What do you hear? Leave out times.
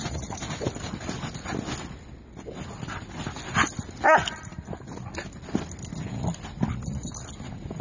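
A Siberian husky and another dog play-fighting in snow: scuffling and paws crunching.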